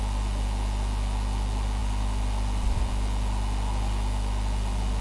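Steady low hum and hiss of an open microphone, with one faint low bump about three seconds in.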